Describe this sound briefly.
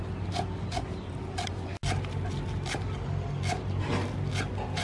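Cleaver chopping spring onions on a thick round wooden chopping board.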